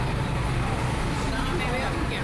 Zhongzheng St., 羅東鎮集祥里 - the traditional market
Walking through the traditional market, Traffic Sound
Sony PCM D50+ Soundman OKM II
Yilan County, Taiwan